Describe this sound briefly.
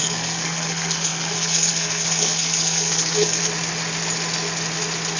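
Skid-steer loader's engine running steadily with a strong low hum, while its hydraulic hedge-trimmer head cuts through a hedge.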